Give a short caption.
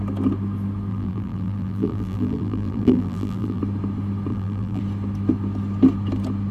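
A steady low electrical hum, with several light clicks and taps scattered through it.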